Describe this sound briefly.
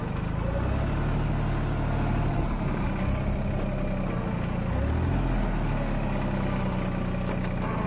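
Sonalika Tiger 26 HP mini tractor's diesel engine running as the tractor creeps along in first gear of the low range. The engine note shifts in pitch several times.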